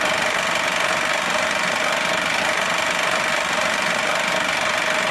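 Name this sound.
machine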